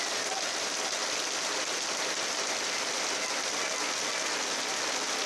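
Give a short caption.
Steady rain falling on garden foliage and ground, an even hiss that holds without a break.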